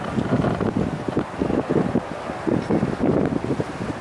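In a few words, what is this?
wind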